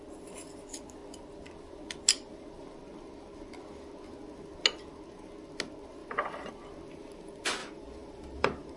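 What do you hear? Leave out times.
Chopsticks and tableware clicking and tapping lightly against bowls and dishes during a meal: a scattering of small, sharp clicks over a steady low hum.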